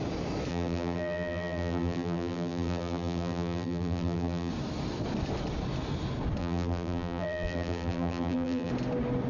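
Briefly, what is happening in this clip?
Manx Electric Railway electric tramcar running along the track, heard from on board: a steady loud rumble of wheels on rail and motor hum.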